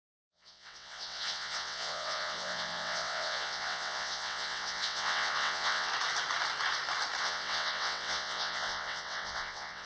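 Audience applauding in a large hall, fading out near the end. A voice is briefly heard over the clapping about one and a half to two and a half seconds in.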